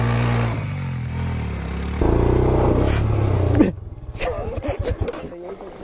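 Motorcycle engine held at high revs, then revved harder and louder about one and a half seconds in as the rear tyre spins in loose dirt on a slope. The engine note cuts off suddenly about three and a half seconds in, and people's voices follow.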